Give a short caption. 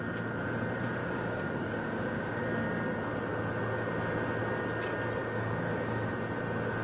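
Steady machinery noise on an aircraft flight line.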